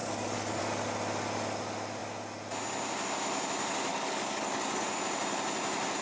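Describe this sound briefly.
A 13.3-litre turbocharged diesel railcar engine, built for KiHa 201/261 DMUs, running steadily on a test stand.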